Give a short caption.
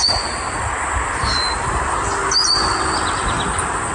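Outdoor ambience.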